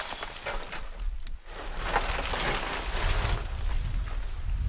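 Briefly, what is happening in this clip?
Broken concrete block rubble sliding and clattering out of a tipped wheelbarrow onto a rubble pile, in three long pours.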